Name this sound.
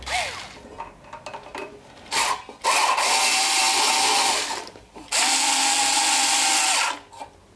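power drill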